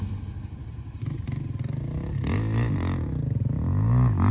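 A 4x4 SUV's engine working under load as the truck climbs a rutted dirt trail, revving up and back down twice.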